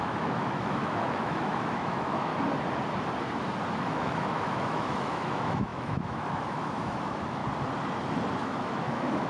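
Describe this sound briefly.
Steady rushing noise of a barge underway.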